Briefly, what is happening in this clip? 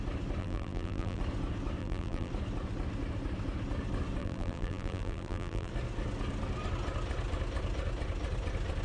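UTB Universal U445 tractor's four-cylinder diesel engine idling steadily.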